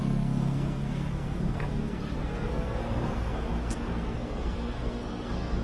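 Steady low hum of city traffic with faint voices of passers-by, and a couple of small brief ticks about one and a half and three and a half seconds in.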